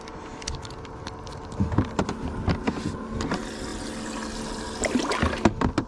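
Knocks and clatter of a boat's livewell lid and a plastic board being handled, with water splashing, over a steady motor hum.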